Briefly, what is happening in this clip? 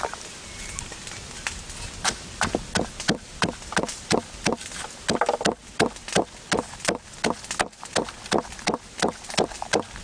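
A pestle pounds lemongrass, shallots and chillies in a large mortar to make a spice paste.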